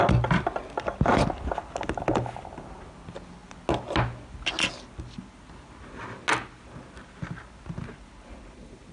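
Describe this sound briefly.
Irregular plastic clicks, knocks and light scrapes as an LG KP500 mobile phone's battery is pried out and the handset handled.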